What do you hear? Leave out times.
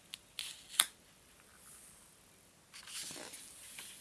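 Pages of a hardcover picture book being flipped and the book handled.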